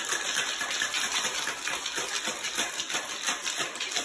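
Ice rattling and knocking inside a cocktail shaker, shaken hard in a fast, steady rhythm to chill the drink.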